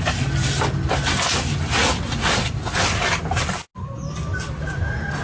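Irregular rustling and crackling handling noises, a few short knocks a second. About three and a half seconds in they cut off abruptly and are replaced by faint bird calls.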